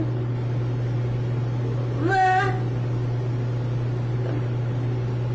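A domestic cat meowing once, a short rising call about two seconds in, over a steady low electrical hum.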